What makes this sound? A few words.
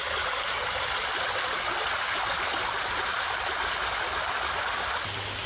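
stream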